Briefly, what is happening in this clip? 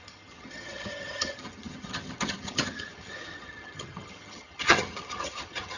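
Hands and a screwdriver working on a cassette deck's open metal chassis and tape transport: scattered light clicks and taps.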